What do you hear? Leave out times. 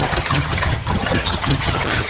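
Footsteps of shoes on a hard hallway floor, with a paper takeout bag rustling and clothing brushing a body-worn microphone.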